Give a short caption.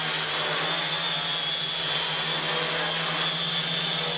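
Custom quadcopter's electric motors and propellers running steadily as it hovers holding position: a constant buzz with a high motor whine that wavers slightly.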